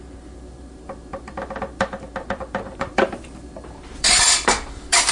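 Kitchen clatter of a plastic blender container knocking against a glass mason jar as the last of a smoothie is poured out: a run of light taps, then two louder knocks near the end.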